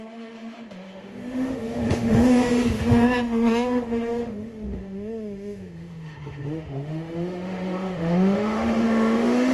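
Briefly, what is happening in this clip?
Rally car engine revving hard and changing gear, its pitch climbing and dropping in two long runs with a brief lull between, as the car works up to and through a hairpin; tyres squeal on the bend.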